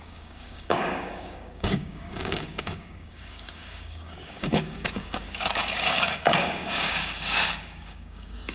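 A wooden board studded with nails is being handled and set down on a concrete floor. There are a series of sharp wooden knocks with scraping in between, and the loudest knock comes about two-thirds of the way through.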